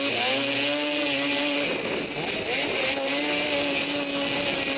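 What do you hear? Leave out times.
Racing snowmobile's two-stroke engine at full race effort, revving up and dropping back again and again as the sled runs the bumps and corners, with a steady rushing noise over it.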